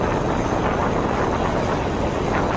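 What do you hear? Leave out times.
Steady rushing noise of city traffic and wind heard while riding a bicycle, even throughout with no single sound standing out.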